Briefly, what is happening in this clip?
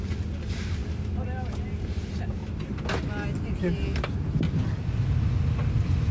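Airliner cabin at arrival: a steady engine hum and cabin rumble.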